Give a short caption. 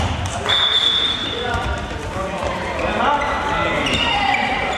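Handball game in a large sports hall: players shouting to each other while the ball bounces on the court.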